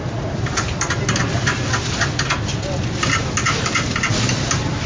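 Irregular metallic clicks and light taps from hands working on a rotary screw compressor's threaded tension rods and motor mount, over a steady low hum.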